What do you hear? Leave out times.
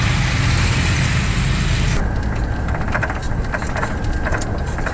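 Engines of a column of military trucks and armoured vehicles running as they drive along dirt roads, a steady low rumble.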